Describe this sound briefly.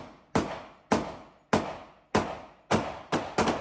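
Gunshots.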